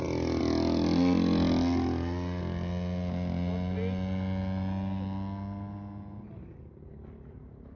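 Engine of a radio-controlled scale model aeroplane making a low flypast. It grows louder to a peak about a second in, drops in pitch as it goes by, then fades away as the model climbs off.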